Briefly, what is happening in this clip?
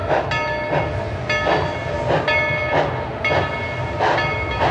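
Tweetsie Railroad's narrow-gauge steam train running along.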